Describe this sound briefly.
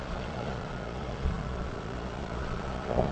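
A four-wheel drive engine works up a steep dirt hill, with a few knocks along the way.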